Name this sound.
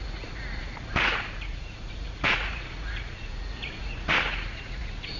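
shotgun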